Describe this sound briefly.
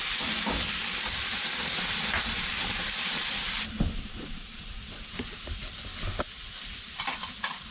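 Deer backstraps sizzling as they fry.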